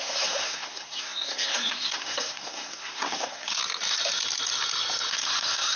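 Hands handling the rubber hoses and plastic power steering fluid reservoir in a car's engine bay: a sharp click at the start, then rustling, scraping and small clicks that get busier about three and a half seconds in.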